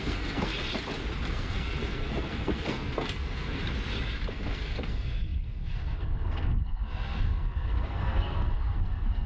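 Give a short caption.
Freight train of loaded ore hopper cars rolling along the track, its wheels clicking and rattling over the rail joints.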